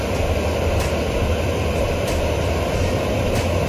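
Steady low rumbling background noise, with a faint tick repeating about every second and a quarter.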